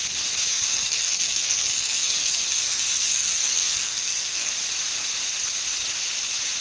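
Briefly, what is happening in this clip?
Steady, loud, high hiss of wind rushing over a motorcycle-mounted camera at road speed, with no engine note showing through.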